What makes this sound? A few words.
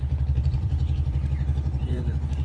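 engine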